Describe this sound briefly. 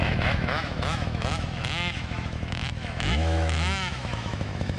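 Small gasoline engine revving.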